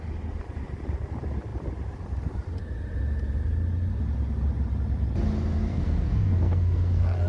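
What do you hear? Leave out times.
Chevrolet Camaro IROC-Z's V8 engine and road noise heard from inside the cabin while driving.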